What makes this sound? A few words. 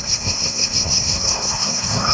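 insects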